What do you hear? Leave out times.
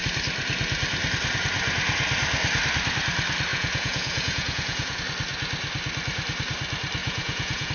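An engine idling steadily, its low pulses evenly spaced.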